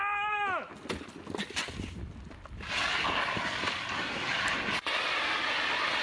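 A short, high yell that rises and falls comes first, then a few knocks. About three seconds in, a hand-held fire extinguisher starts discharging in a steady, loud hiss that stops abruptly.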